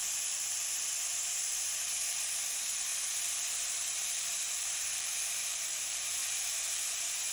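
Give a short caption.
Power tool resurfacing a steel tailor's-shears blade to take off pits and discoloration, running with a steady hiss.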